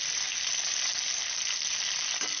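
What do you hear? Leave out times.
Marinated chicken pieces sizzling steadily in hot coconut oil on a low flame. A few faint spatula clicks come through as the pieces are turned over.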